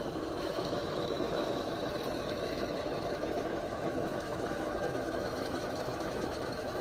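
A faint, steady mechanical hum with a few soft ticks.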